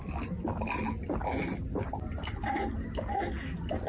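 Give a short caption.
Close-miked mouth sounds.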